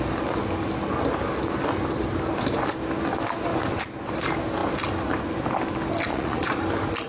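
A person chewing a mouthful of bánh xèo filled with papaya, bean sprouts and duck, picked up close on a clip-on microphone: wet chewing with irregular sharp mouth clicks and smacks that come more often from about two and a half seconds in. A faint steady hum runs underneath.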